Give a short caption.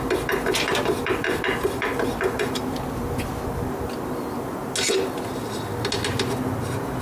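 A screwdriver starting the screws of a 1967 Harley-Davidson Shovelhead's primary cover.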